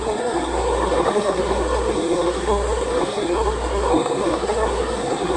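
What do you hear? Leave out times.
Steady rushing rumble of Starship SN9's two Raptor rocket engines firing during ascent.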